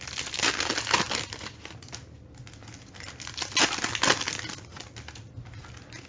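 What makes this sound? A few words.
card pack wrapper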